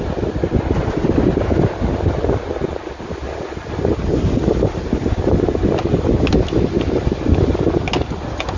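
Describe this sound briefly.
A vehicle driving along a rough dirt track: a steady rumble of engine and tyres, with frequent short rattles and knocks as it goes over bumps, and some wind on the microphone.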